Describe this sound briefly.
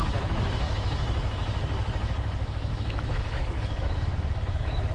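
Motorcycle engine running steadily while riding, with a strong, even low rumble of road and wind noise.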